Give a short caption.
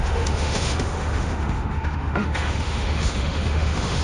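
Steady low rumble of a car heard from inside the cabin, with the phone's microphone rubbing and knocking against skin and clothing.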